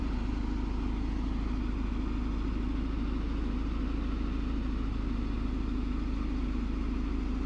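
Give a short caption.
Caterpillar D11 bulldozer's diesel engine running steadily and loudly as the blade pushes a load of ripped soil and sandstone.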